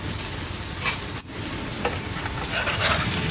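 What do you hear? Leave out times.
Corn fritter batter sizzling in hot oil in a nonstick frying pan, a steady crackle with scattered small pops.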